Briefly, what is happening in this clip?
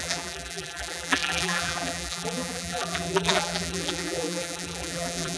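Gram-flour (besan) pakoras deep-frying in hot oil, a faint, steady sizzle. A metal slotted spoon stirs and turns them, giving a few light clicks against the pan.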